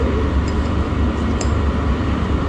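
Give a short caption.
Cutlery and tableware clinking now and then over a steady low hum of room noise.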